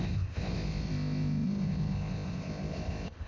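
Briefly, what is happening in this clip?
Cordless drill boring a 1-inch hole through a jon boat's carpeted wooden deck, running steadily under load.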